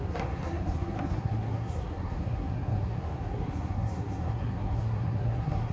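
A steady low hum with a few faint clicks and taps of an electrical cord being handled against a wooden cabinet.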